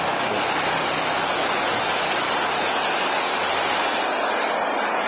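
Steady, even rushing noise at a constant level, with no separate knocks or tones standing out.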